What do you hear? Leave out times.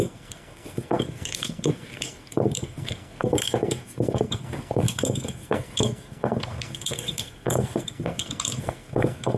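Bobbin-lace bobbins clicking and clinking against one another and their bead spangles as they are handled, in quick irregular taps.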